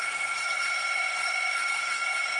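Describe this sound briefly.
Small handheld heat gun running steadily, a fan blowing with a high whine, heating low-temperature solder on silver-plated rhinestone chain.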